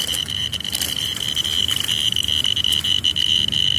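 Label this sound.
dosimeter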